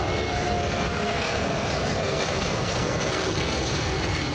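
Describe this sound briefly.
Boeing C-17 Globemaster III's four Pratt & Whitney F117 turbofans at takeoff power as it lifts off and climbs past.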